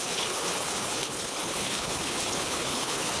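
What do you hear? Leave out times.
Steady rain with two thunder rumbles.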